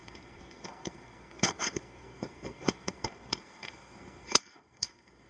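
Small flat-bladed screwdriver prying at the snap tabs of a Delsey TSA lock's plastic back cover: a string of sharp plastic clicks and ticks, with the loudest snap about four and a half seconds in as the last tab lets go.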